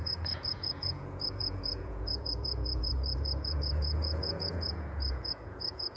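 A cricket chirping in the grass: short, high-pitched pulses repeating about seven times a second, with brief gaps now and then. Underneath, a low rumble swells through the middle and dies away a little past four and a half seconds in.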